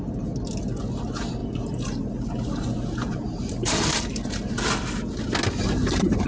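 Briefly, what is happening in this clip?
Eating and drinking sounds in a car: scattered short clicks, crunches and food-handling noises over a low, steady background.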